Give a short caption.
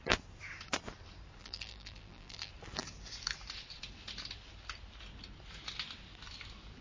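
Hedgehog foraging: faint, irregular crunching, clicking and rustling as it roots and chews among leaves and soil.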